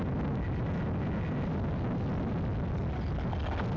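Steady low rumble of an approaching Union Pacific coal train's diesel locomotives, with wind noise on the microphone.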